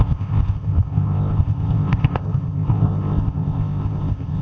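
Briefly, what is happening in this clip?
Strong wind buffeting the microphone of a bicycle-mounted camera while riding: a loud, steady low rumble with scattered faint clicks.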